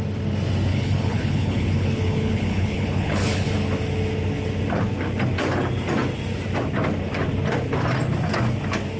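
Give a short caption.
Hitachi amphibious excavator's diesel engine running steadily while its long-reach arm and bucket dig mud and vegetation out of a canal, with repeated sharp knocks and clanks through the digging.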